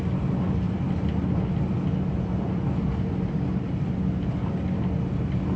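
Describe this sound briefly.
Minuetto diesel multiple unit running at speed, heard from inside the passenger cabin.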